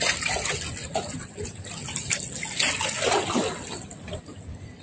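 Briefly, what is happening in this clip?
Small sea waves lapping and sloshing against the rocks of a seawall.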